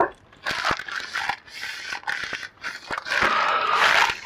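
Packaging on a new window blind being handled and unwrapped: plastic wrap and cardboard crinkling, scraping and tearing in a string of short bursts, with a longer stretch of rustling about three seconds in.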